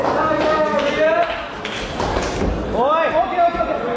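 Men's voices calling out across a large hall, with a low thump about two and a half seconds in.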